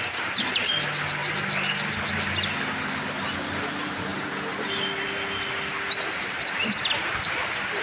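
Birds chirping and twittering, with a fast trill near the start, over a steady background hiss. A low hum from a battery e-rickshaw's electric motor rises in pitch in steps as it pulls away.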